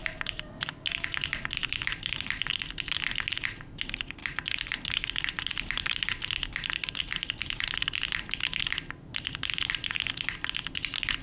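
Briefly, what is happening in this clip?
Fast typing on a custom mechanical keyboard with lubed Cherry MX Black linear switches, no case foam and GMK Hanok keycaps: a dense stream of keystrokes broken by a few short pauses.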